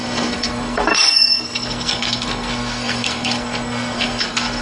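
Small metallic clicks and taps as the long through-screws are worked loose from the end cap of a Ford long-shaft motor, with one sharper metal clink that rings briefly about half a second in.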